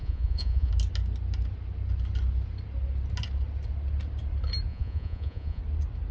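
Scattered light metallic clicks and clinks of rescue gear, carabiners and harness hardware being handled at a rescue tripod, over a steady low rumble.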